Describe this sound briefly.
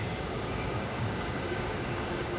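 Steady city background noise, a continuous rumble of traffic with no single event standing out.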